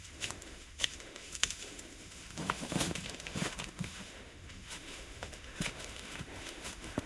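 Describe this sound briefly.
Hikers' footsteps crunching on dry leaf litter, twigs and stones, with irregular sharp clicks and crackles from boots and trekking poles.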